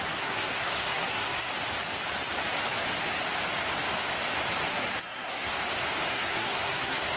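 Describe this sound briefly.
Waterfall cascading over rock ledges: a steady, loud rush of falling water.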